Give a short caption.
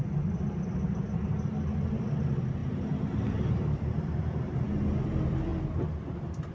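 Bogdan A20111 city bus heard from inside the passenger cabin while driving.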